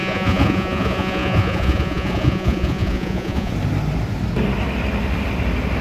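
Off-road vehicle engines running steadily, a low hum with noisy mechanical sound over it; the sound changes abruptly about four and a half seconds in.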